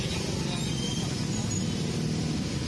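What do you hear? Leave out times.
Steady road-traffic rumble, motorcycles among it, with people talking over it at intervals.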